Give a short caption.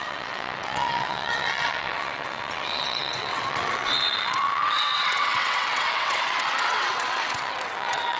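Indoor volleyball play in a large hall: indistinct calls and chatter from players and spectators, with the slaps of a volleyball being hit and bouncing on the hardwood court.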